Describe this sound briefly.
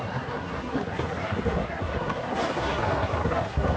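Storm wind gusting hard against the microphone, rising and falling in loudness.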